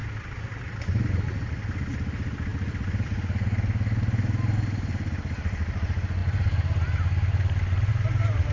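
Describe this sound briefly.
Motor vehicle engines running at low speed in a slow convoy, with people's voices in the background.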